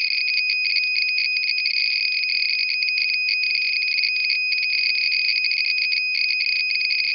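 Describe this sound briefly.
Homemade Geiger counter with an SBM-20 tube in alarm: a steady high-pitched beep tone with a dense rush of counts around it, starting abruptly. The count rate is about 18,000 counts per minute, around 80 µSv/h, from a piece of uraninite (pitchblende) ore held against the tube.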